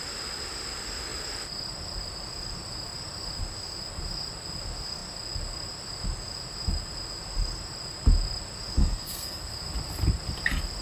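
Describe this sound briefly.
Night insects trilling steadily at two high pitches, one pulsing rapidly, over a soft hiss.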